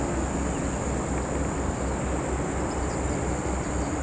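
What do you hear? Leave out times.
Steady outdoor ambience: a continuous high-pitched insect drone over a constant low rumble, with no distinct calls or events.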